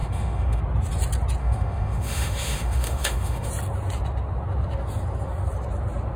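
Pages of a thin paper booklet being turned by hand: soft paper rustling, with one sharp tick about three seconds in, over a steady low hum.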